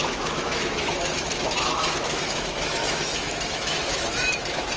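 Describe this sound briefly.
Bangladesh Railway diesel locomotive rolling slowly past at close range.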